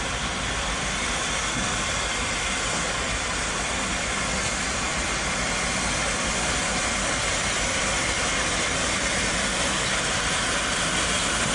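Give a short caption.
Steam locomotive hissing steam: a steady hiss that grows gradually louder.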